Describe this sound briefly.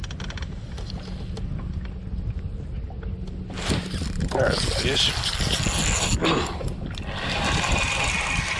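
An electric trolling motor hums steadily and low.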